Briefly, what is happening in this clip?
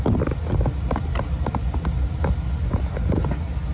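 Typing on a laptop keyboard: irregular keystroke clicks, some in quick runs, others single, over a low steady hum.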